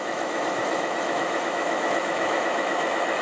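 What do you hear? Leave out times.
Radio-controlled model fire trucks running: a steady, loud machine whine with a rattle, from their motors and pumps.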